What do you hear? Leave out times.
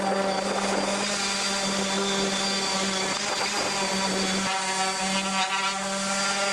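Electric random orbit sander running steadily on weathered red oak chair slats: a constant motor hum and whir with the pad scrubbing the wood.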